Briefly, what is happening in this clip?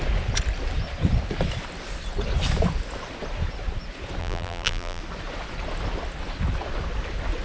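Wind buffeting the microphone on an open fishing boat, a gusting low rumble that is strongest in the latter part, with water lapping at the hull. A few sharp clicks from the rod and reel come as a lure is cast and reeled in.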